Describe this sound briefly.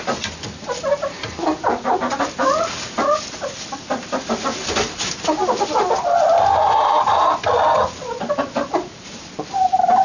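Hens clucking and giving longer drawn-out calls, some rising, some falling.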